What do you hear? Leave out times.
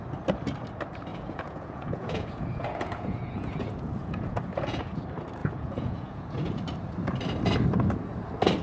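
Skatepark sounds: skate wheels rolling over ramps and concrete.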